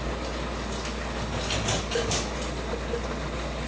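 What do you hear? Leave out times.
Alfredo sauce and chicken thighs bubbling faintly in an electric multicooker on its sauté setting, under a low steady hum, with a few light clicks.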